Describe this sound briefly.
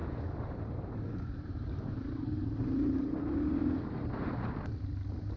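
Yamaha AG200 trail bike's single-cylinder four-stroke engine running at low speed while ridden over rough ground.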